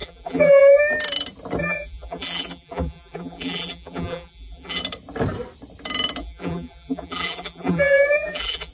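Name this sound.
ratchet wrench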